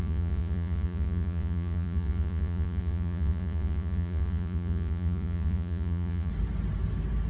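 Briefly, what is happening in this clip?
Steady low rumble of a car driving, heard from inside the cabin, with engine and road noise.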